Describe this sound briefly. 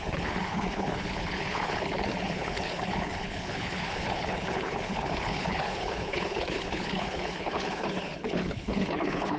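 Rigid mountain bike rolling fast down a dirt singletrack: tyres rumbling over dirt and rocks, with knocks and rattles from bumps, and wind buffeting the action camera's microphone.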